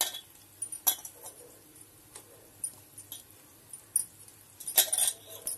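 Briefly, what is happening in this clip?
Scattered metallic clinks and light clatter of a steel bowl and a kadai as soaked besan pakoras are put into simmering kadhi, over a low steady hum.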